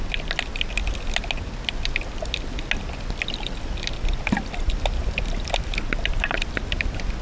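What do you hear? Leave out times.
Underwater sound over a shallow coral reef: scattered sharp clicks and crackles over a low rumble.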